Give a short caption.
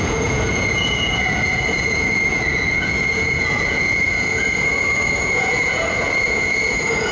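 New York City Subway 7 train passing with loud rumble, its wheels squealing in several steady high tones.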